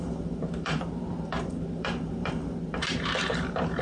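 Light, irregular clicks and taps of fingers and fingernails against the work board as hands press and smooth polymer clay, about eight in all, over a steady low hum.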